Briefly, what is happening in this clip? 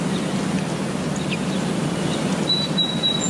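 Steady rain hiss with songbirds calling over it in short chirps and trills.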